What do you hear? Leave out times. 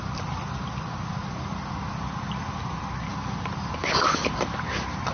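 Insects singing steadily in a high, even tone over a flooded rice paddy, with a few short splashes of water as people wade and work bamboo fish traps in the shallows.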